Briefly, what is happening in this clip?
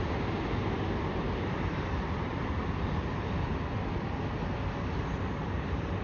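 Distant jet engine noise across an airfield.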